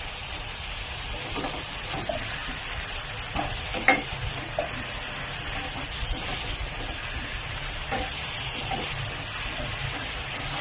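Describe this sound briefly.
Chicken breast and cucumber pieces sizzling steadily as they are stir-fried in a pan, with a spatula now and then scraping and knocking sharply against the pan as the food is turned.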